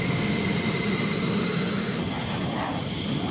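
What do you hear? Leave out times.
F-16C Block 52 Fighting Falcon's turbofan engine whining steadily at low taxi power, with high, level whistling tones over a broad rush.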